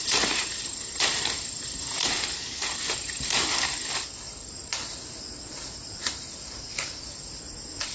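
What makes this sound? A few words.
clicks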